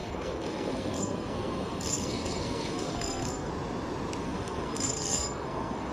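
Steady rush of a waterfall, an even noise with no beat to it, with short high-pitched tones coming and going over it several times.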